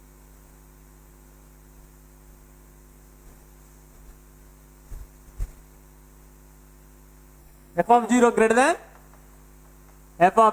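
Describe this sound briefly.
Steady electrical mains hum, a low buzz with a ladder of evenly spaced overtones, heard under the room.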